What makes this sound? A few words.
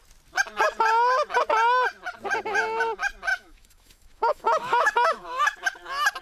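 goose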